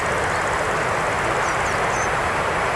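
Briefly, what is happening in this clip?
Steady rushing of water, even and unbroken.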